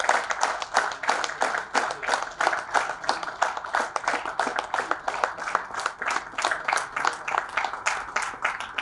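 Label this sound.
applause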